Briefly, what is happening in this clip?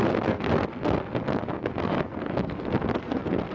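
Wind rushing and buffeting over a helmet-mounted microphone on a moving motorcycle, with the Yamaha XJ900 Diversion's inline-four engine running underneath.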